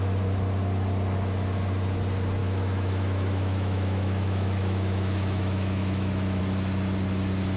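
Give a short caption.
Wood-Mizer LT35 hydraulic sawmill.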